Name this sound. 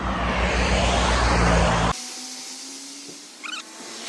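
car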